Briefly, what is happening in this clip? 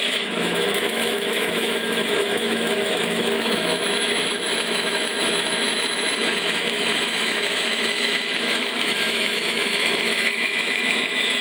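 Band saw running steadily while a small piece of wood is fed through the blade and cut. Its motor hum and blade noise stay steady, with slight shifts in tone as the blade meets the wood.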